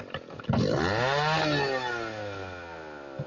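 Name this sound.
chainsaw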